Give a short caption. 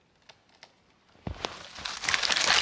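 Crunching and rustling of footsteps through snow and spruce brush.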